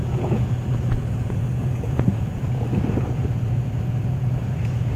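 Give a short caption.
Toyota FJ Cruiser engine running at a low, steady crawl while climbing a rocky trail.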